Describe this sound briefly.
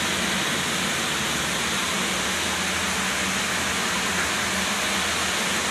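A steady hiss with a faint low hum fills the public washroom.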